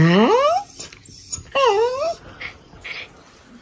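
Small dog vocalizing: a whine-like call that rises in pitch over most of a second, then a shorter dipping call about two seconds in. The dog is warning another dog away from its food.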